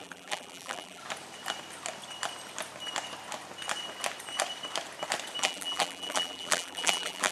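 Hooves of a team of Percheron draft horses clip-clopping at a walk on a paved road, about two sharp clops a second, growing louder toward the end as they come closer.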